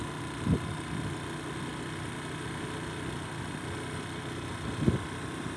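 Motor scooter riding at a steady speed: the engine running under a steady rush of wind on the microphone. Two brief low thumps, about half a second in and again about four and a half seconds in.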